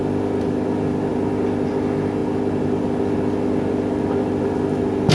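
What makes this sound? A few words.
hum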